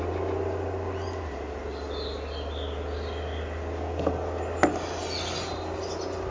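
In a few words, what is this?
ambient noise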